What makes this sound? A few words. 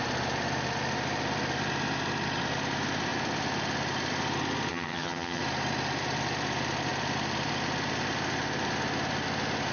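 sawmill engine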